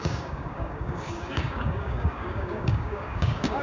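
Footballs being kicked during a pre-match warm-up: several separate sharp thuds of boot on ball, the clearest about one and a half seconds in.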